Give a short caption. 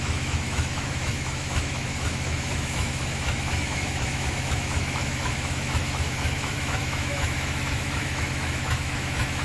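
Sawmill machinery running steadily: a continuous low engine hum, idling while logs are loaded rather than cutting.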